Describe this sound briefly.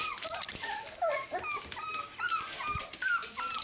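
Several puppies whimpering and yipping in many short, overlapping high-pitched cries, with scattered clicks.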